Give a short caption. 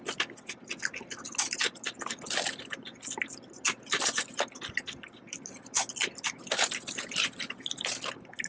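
Lay's Texas BBQ potato chips being bitten and chewed: a rapid run of crisp crackling.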